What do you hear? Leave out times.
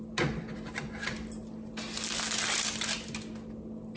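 Metal spatula scraping under cookies on a parchment-lined baking sheet, the paper crinkling in several short bursts, with a couple of light knocks of the spatula against the pan.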